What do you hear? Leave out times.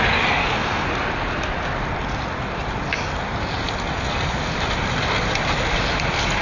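City street traffic: a steady wash of passing-car and road noise with a low rumble.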